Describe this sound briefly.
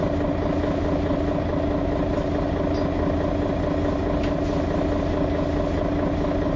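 Daimler OM 457 hLA six-cylinder diesel of a Mercedes-Benz Citaro G articulated bus running at a steady, unchanging engine speed.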